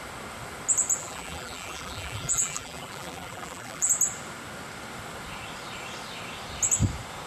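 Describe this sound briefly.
Male ruby-throated hummingbird calling from a perch.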